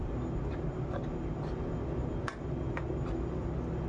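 Metal spoon stirring thick chickpea batter in a bowl, with a few light clicks of the spoon against the bowl, over a steady low hum.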